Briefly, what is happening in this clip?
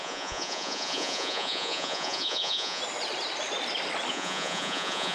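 Steady rushing of a swollen river running fast and turbulent over a riffle.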